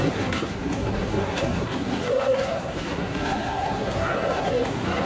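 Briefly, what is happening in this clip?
Freight train hopper wagons rolling past close by, steel wheels clattering over the rails.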